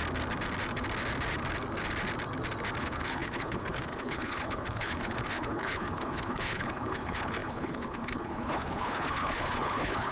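Steady road, tyre and engine noise of a car driving at highway speed, heard from inside the cabin through a dashcam microphone, with scattered faint clicks in the first half.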